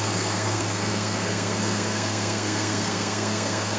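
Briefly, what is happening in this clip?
Kärcher pressure washer running steadily: a constant motor hum under the hiss of the high-pressure jet blasting grime off a plastic sun lounger.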